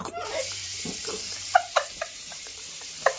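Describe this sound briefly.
Bathroom sink faucet running steadily into the basin, with a child's short vocal sounds and a few small clicks over it.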